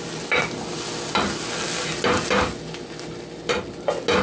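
An omelet still sizzling in a skillet, fading out about three seconds in, with sharp clinks and knocks of the metal pan and a plate as the omelet is turned out onto the plate. There are about seven knocks, the loudest about half a second in and two at around two and a half seconds.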